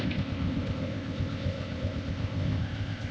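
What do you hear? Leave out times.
Harley-Davidson Breakout 117's Milwaukee-Eight V-twin running through Vance & Hines Eliminator 300 slip-on mufflers while the bike is ridden. The revs drop and rise again a few times.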